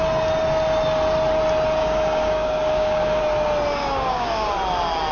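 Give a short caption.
A man's prolonged goal shout.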